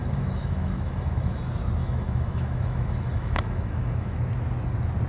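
An insect chirping steadily and high-pitched, about three short chirps a second, over a steady low rumble. A single sharp click comes about three and a half seconds in.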